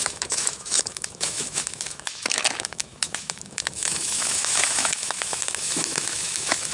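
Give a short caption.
Wood fire crackling in a steel fire-pit grill, with many sharp, irregular pops throughout.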